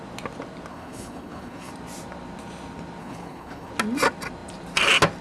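Metal spoon and fork clinking and scraping on ceramic plates and a glass bowl, with a few light clicks and a louder short scrape about five seconds in, over a steady background hum.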